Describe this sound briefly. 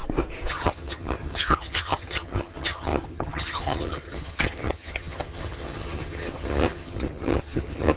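Shaved ice being bitten and chewed close to a clip-on microphone: a dense, continuous run of loud crunches. A metal spoon scrapes and scoops through the ice in a glass bowl.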